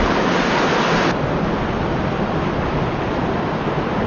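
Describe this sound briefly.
Steady rush of a shallow mountain river running over gravel and stones.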